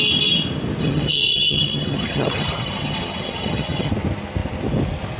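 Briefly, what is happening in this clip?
Vehicle horn giving short toots.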